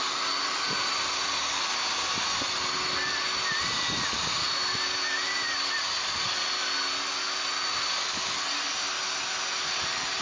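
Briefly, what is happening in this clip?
Cordless drill fitted with a foam polishing pad, running steadily as it buffs car paintwork, with a low motor hum and a hiss.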